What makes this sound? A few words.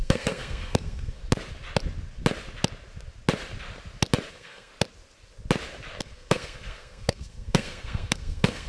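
firework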